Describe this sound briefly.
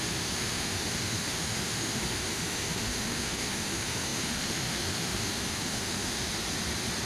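River water pouring over a low concrete weir and churning into the pool below: a steady, even rush of falling water.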